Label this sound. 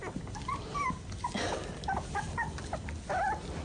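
puppy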